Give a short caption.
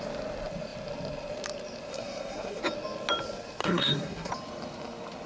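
Kitchen cooking sounds: scattered sharp clinks of utensils against dishes over a steady hum.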